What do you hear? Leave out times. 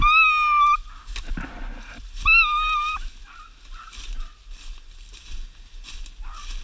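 Hunting dogs baying on a rabbit chase.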